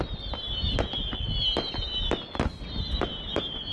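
Fireworks display going off: a rapid, irregular string of sharp bangs, two or three a second, over a low rumble, with several high whistles that slowly fall in pitch.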